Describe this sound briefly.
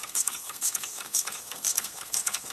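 Mamod SP7 twin sleeve-valve model steam engine running fast, a rapid, even ticking clatter of its exhaust beats and moving parts.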